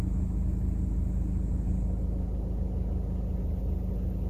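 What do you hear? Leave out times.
Steady low rumble and hum of a car heard from inside its cabin, the engine idling while the car stands still.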